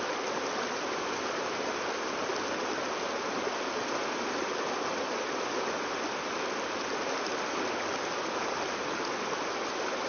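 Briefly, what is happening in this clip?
Shallow rocky stream rushing and splashing over and around boulders in small rapids, a steady, even rush of water.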